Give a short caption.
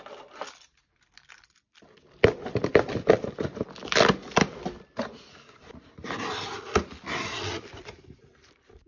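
Plastic packaging crinkling and tearing as a clamshell blister pack and a plastic bag are handled and opened.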